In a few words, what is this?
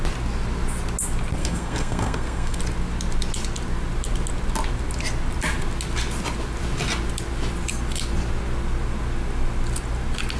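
slime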